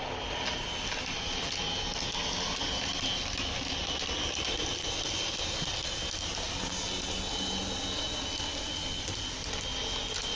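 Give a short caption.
Model railway train running on the layout: a small electric motor's steady high-pitched whine with irregular clicking of wheels over rail joints and points.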